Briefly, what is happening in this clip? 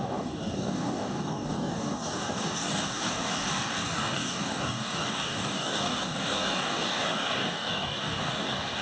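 Airliner's jet engines in reverse thrust just after touchdown on a wet runway, a loud, steady rushing noise as the reversed exhaust blows runway water out to the sides.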